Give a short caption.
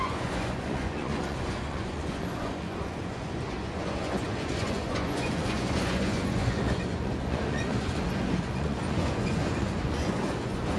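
Loaded flatcars of a Norfolk Southern freight train rolling past at a grade crossing: a steady rumble of steel wheels with a running clickety-clack over the rail joints and crossing.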